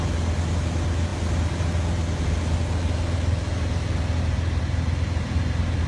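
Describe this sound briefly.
Small propeller plane's engine and propeller running at a steady cruise, heard as a constant loud drone inside the cabin.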